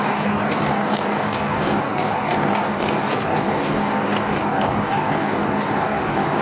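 Hoofbeats of an unshod horse trotting on a gravel driveway: scattered light clicks of hooves on stones, a few a second, over a steady background hiss.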